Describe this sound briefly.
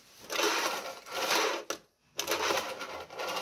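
Fingerboard wheels rolling and rattling on a small halfpipe ramp.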